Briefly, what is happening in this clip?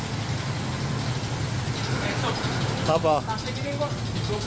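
A steady low mechanical hum, like a machine or engine running, with brief voices over it.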